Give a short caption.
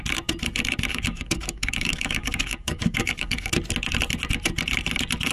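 Fast keyboard typing.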